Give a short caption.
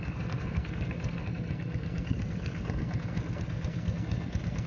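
Two-wheel hand tractor's single-cylinder diesel engine running steadily under load while ploughing a flooded rice paddy: a rapid, even chugging.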